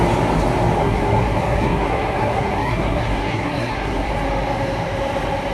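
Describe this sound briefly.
Interior sound of an Alstom Metropolis C830 metro train running through a tunnel.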